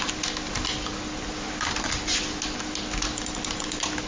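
Typing on a computer keyboard: irregular key clicks, over a faint low steady hum.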